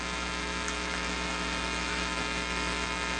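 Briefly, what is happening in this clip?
Steady electrical mains hum with many evenly spaced overtones, gradually growing louder, with a few faint scattered clicks.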